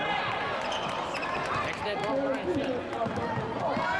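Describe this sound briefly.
Live basketball play on a hardwood court: the ball bouncing and thudding, under continual shouts and chatter from players and spectators.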